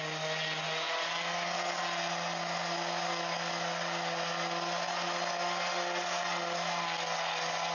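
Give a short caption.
Electric palm sander running steadily as it sands old paint off a boat's wooden rubbing strip.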